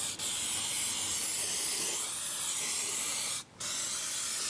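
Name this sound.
spray can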